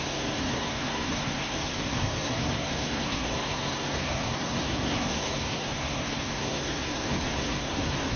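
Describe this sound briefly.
Heavy rain falling steadily on a yard of grass, shrubs and roofs: an even hiss of pouring rain with small drop ticks, not letting up.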